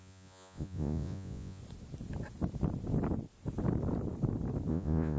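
Footsteps and tall grass and weeds rustling and brushing close to the microphone as someone walks through them. The sound is loud and irregular and starts with a sharp knock about half a second in.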